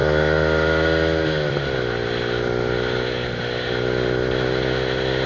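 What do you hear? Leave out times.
Yamaha R15's single-cylinder engine running through an aftermarket Akrapovic exhaust while riding along.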